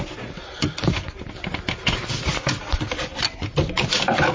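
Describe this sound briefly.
Irregular plastic clicks and knocks of fingers working a 9-volt battery out of a FireAngel smoke alarm's battery compartment.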